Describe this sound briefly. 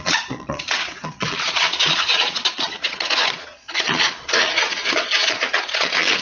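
Inflated latex 260 twisting balloons being handled and tied: their skins squeak and rub against hands and each other. The sound comes in bursts of dense, crackly rubbing with short pauses between them.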